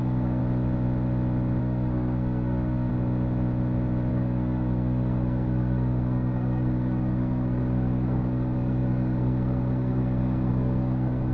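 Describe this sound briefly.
Honda Grom's 125cc single-cylinder engine running under way at a steady speed, its pitch holding constant throughout.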